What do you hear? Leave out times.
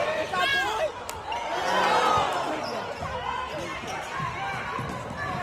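Basketball dribbled on a hardwood gym floor under steady crowd chatter in an echoing gymnasium.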